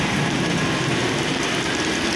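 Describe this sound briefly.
Steady rain falling, with scattered small drip ticks.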